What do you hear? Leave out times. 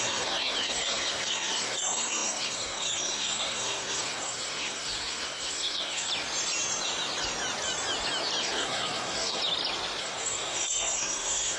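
Wind chimes ringing continuously.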